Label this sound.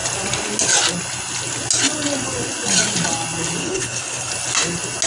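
spoon stirring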